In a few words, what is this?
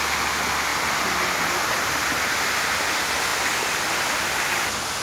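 noise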